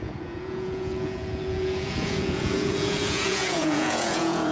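A car driving hard past on the race track, its engine note held steady and growing louder as it approaches, then dropping in pitch as it goes by.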